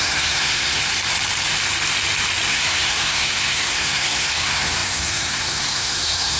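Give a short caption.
Pond fountain jet spraying high and its water splashing down steadily onto the pool surface.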